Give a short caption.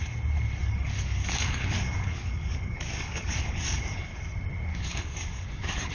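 Fabric of a QuickDraw Mojave pop-up tent rustling and flapping in rapid, irregular bursts as it is collapsed, twisted into a coil and stuffed into its carry bag.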